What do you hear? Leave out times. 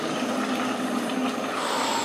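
Thick stew chicken sauce bubbling in a pot on a gas stove: a steady stream of small bubbles popping over a constant low hum.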